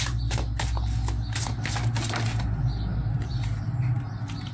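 Tarot cards being shuffled by hand: a quick run of crisp card snaps through the first couple of seconds, then quieter rustling with only an occasional flick.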